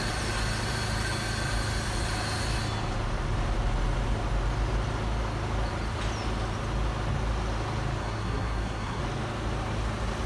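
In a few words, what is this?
level crossing alarm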